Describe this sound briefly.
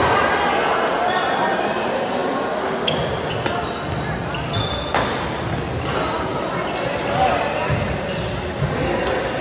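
Badminton rally: repeated sharp racket strikes on the shuttlecock and short sneaker squeaks on the gym floor, echoing in a large hall, over a steady murmur of voices.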